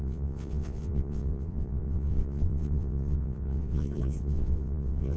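Tesla electric car's steady low road and tyre noise heard from inside the cabin while driving.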